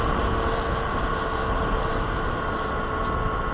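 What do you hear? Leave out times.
Electric motor and propeller of a Micro Interceptor RC plane whining at a steady pitch, heard from its onboard camera, with heavy wind rumble on the microphone.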